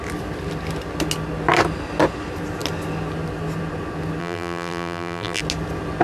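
Pens and pen caps being handled on a desk: a few sharp clicks and taps, the loudest about two seconds in and another cluster near the end. Under them runs the steady whirr of a room heater.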